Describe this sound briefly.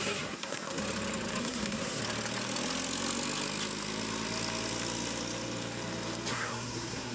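1929 Graham-Paige Model 615's inline six-cylinder engine revving as the car pulls away.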